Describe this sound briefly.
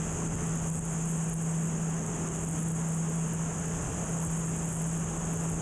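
Single-engine four-bladed propeller airplane in level flight, heard from outside the airframe: a steady engine and propeller hum under a loud, even rush of airflow over the microphone.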